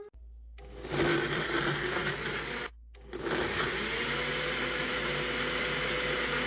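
Personal countertop blender running, blending a thick drink in its tall cup. It cuts out briefly about two and a half seconds in, starts again, spins up and settles into a steady whir.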